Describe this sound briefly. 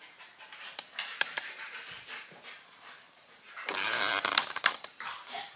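A Maltese and a Golden Retriever playing rough on a wooden floor: scuffling and many sharp clicks, with stretches of louder tussling and the odd dog sound.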